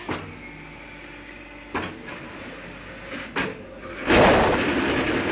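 A 4-15 concrete block-making machine running: a steady machine hum with a few sharp knocks. About three and a half seconds in comes a loud, noisy burst that lasts over a second.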